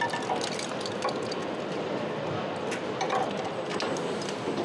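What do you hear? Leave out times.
Car assembly-hall background noise, with irregular small clicks and knocks of parts and wiring being handled.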